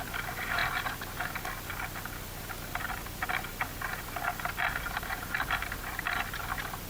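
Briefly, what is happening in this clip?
Eurasian bullfinches and Eurasian siskins pecking and cracking sunflower seeds on a wooden feeder tray.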